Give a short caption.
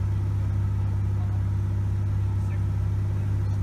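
Cessna 180 Skywagon's six-cylinder Continental O-470 engine and propeller droning steadily in flight, heard from inside the cockpit.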